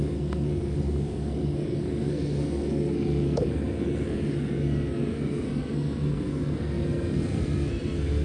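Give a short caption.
A motor engine running steadily nearby, heard as a low hum throughout.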